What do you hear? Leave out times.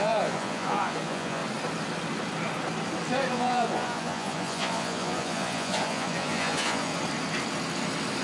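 Vibratory pile hammer driving a 37-foot steel sheet pile into silty sand.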